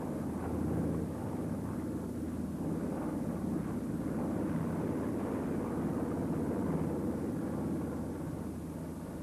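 Piston-engined propeller aircraft droning steadily in a low, even hum, easing off slightly near the end.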